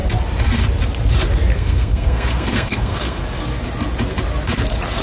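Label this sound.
knife carving wood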